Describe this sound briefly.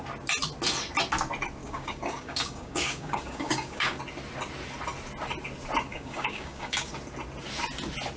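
Close-miked eating sounds: chewing and mouth smacking on spicy braised chicken, with sharp clicks of chopsticks against a metal tray scattered throughout.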